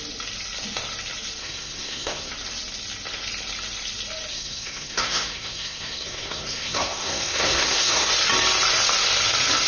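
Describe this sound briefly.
Slit green chillies, curry leaves, dried red chillies and cumin sizzling in hot oil in an aluminium pot.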